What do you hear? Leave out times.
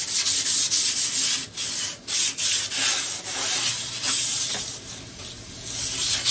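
Hand sanding of stripped bare wood with a sanding sponge: quick back-and-forth rasping strokes in stretches with short pauses, working the last of the old finish out of the corners and carved details.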